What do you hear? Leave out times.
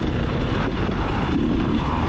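Dirt bike engine run hard through an off-road course, the throttle repeatedly opened and eased so the engine note surges and drops.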